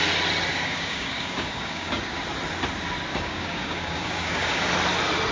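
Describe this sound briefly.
Diesel multiple unit's underfloor engines running beside the platform.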